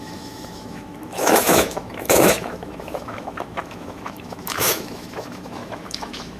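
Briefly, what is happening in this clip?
Person slurping wide, slippery rice paper noodles, several short loud slurps with small mouth sounds of chewing between.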